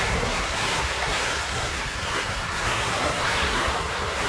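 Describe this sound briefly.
Sea rushing and splashing along the hull of a Hallberg-Rassy 54 sailboat as its bow cuts through the waves under sail, with wind buffeting the microphone.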